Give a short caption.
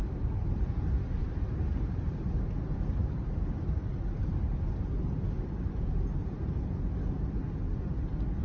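Steady road noise inside a car cabin at highway speed on a wet road: a low rumble of tyres and engine.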